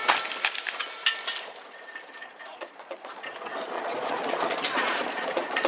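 Roots and wood cracking and snapping, and dry branches crackling, as a tree stump is pulled out of an earth bank by a steam traction engine. Dense sharp cracks at first, then a louder rustling and scraping of branches builds over the last few seconds.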